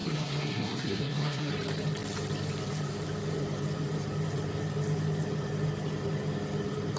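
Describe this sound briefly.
Sizzling of beaten egg frying in hot oil in a carbon-steel wok and being stirred with a metal ladle, over the steady low hum of a commercial wok stove.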